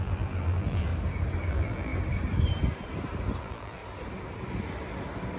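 Wind buffeting the microphone: a low, uneven rumble that eases off about three seconds in.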